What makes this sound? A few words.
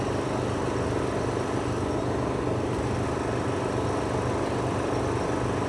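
motor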